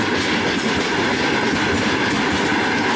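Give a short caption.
Freight train of open gondola wagons rolling past close by: a steady rumble and clatter of steel wheels and bogies on the rails, with a faint steady ringing tone above it.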